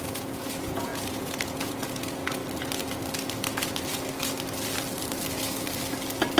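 Fried rice being tossed and stirred with two spatulas in a nonstick wok over the heat: a light sizzle with frequent small scrapes and clicks of the spatulas against the pan. A steady low hum runs underneath, and a couple of louder knocks come near the end.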